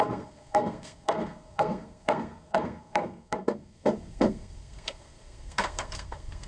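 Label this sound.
hammer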